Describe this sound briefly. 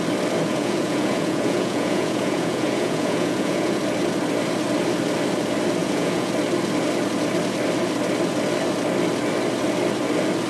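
Laser engraver running an etching job: a steady mechanical hum and whir of the machine as its head shuttles back and forth across the work.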